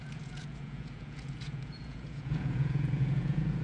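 Steady low hum of a vehicle engine running, heard from inside a car, getting louder about two seconds in.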